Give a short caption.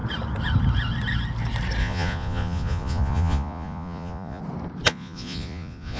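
Daiwa BG3000 spinning reel being cranked on a lure retrieve.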